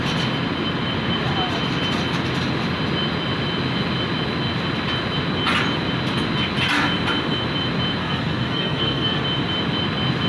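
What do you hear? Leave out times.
Steady machinery running with a thin high whine as a forklift on a chain drum lifter lowers a filled steel oil drum onto a truck bed.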